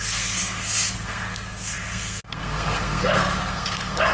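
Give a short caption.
A wok of boiling turmeric water splashing and hissing as a whole goat liver goes in. After an abrupt cut, a dog barks several short times nearby.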